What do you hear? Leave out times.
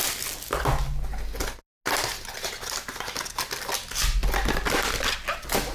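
Foil trading-card pack wrappers being torn open and crinkled, with cards shuffled and handled, in crackly bursts with sharp clicks.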